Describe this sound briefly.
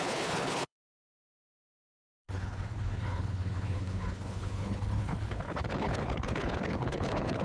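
BMW 335i's turbocharged inline-six accelerating hard, heard from inside the cabin.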